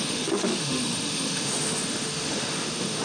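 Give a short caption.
A rooster crowing: one crow ends just as the sound begins.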